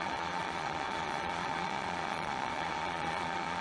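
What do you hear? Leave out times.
Vertical milling machine running steadily, with a constant whine and a lower hum, as its cutter is fed across the glued-on Rulon wear layer of a Myford lathe saddle to flatten it before scraping.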